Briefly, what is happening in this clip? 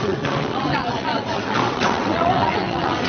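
Indistinct voices talking in a large echoing hall.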